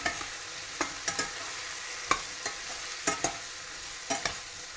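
Steel spatula scraping and clinking against a stainless steel kadhai as cubed potato and brinjal are stirred, with irregular sharp knocks over a steady sizzle of the vegetables frying in oil.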